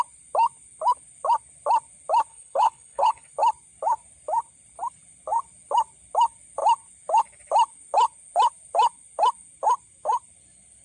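White-breasted waterhen calling: a long, evenly paced run of short rising notes, a little over two a second, that stops about ten seconds in. A steady high hiss runs underneath.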